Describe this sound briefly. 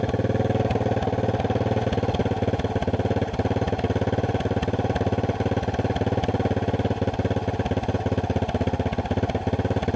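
Motorcycle engine idling steadily with an even rapid firing pulse.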